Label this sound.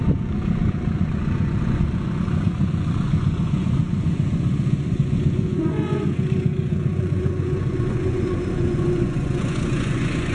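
freight train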